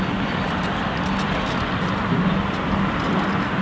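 Steady low rumble of outdoor ambient noise with a wavering low hum and no distinct events.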